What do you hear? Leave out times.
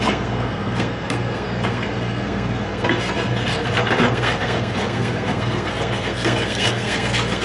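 Steel spatulas scraping, smoothing and tapping on the frozen metal plate of a rolled-ice-cream cold plate as chocolate ice cream is spread and scored, with frequent sharp clicks of metal on metal. A steady low hum runs underneath.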